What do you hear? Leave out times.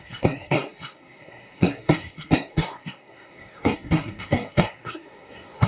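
Train wheels clacking over rail joints.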